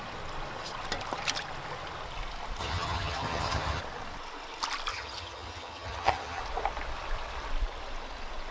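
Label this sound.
frying meat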